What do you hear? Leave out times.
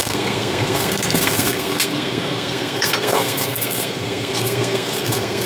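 Plastic shopping bags rustling and crinkling as groceries are lifted out, with scattered light knocks of packages against each other, over a faint steady hum.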